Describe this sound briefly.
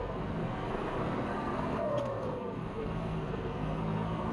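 John Deere 6230 Premium tractor's turbo diesel engine running under way, heard from inside the cab, with its turbo (VGT turned off) giving a short whistle that falls in pitch several times as the throttle eases off.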